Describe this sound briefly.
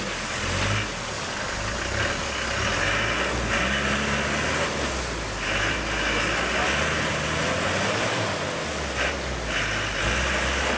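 Land Rover Defender's engine working at low speed off-road, its revs rising and falling over and over as it crawls through a rocky ditch.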